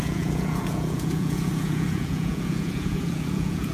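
An engine or motor running steadily, an even low hum that does not change.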